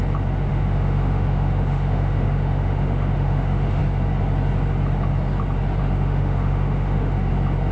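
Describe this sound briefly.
Bus engine idling while the bus stands still, a steady low hum heard from inside the passenger cabin.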